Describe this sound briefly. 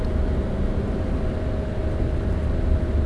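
Double-decker bus engine running steadily on the move.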